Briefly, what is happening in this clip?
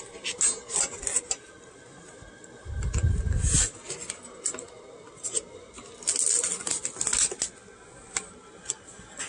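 Irregular sharp clicks and crinkles of padded paper mailers and plastic packaging being handled.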